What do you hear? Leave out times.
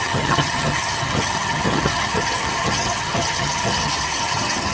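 A coffee machine's automatic milk frother running: the pump hums and pulses steadily while hot milk and air hiss out of the spout into the mug.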